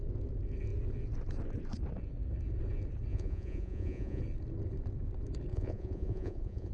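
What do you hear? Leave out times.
Mountain bike ridden over rough trail: a steady low rumble of wind and tyres on the microphone, with frequent rattles and knocks from the bike.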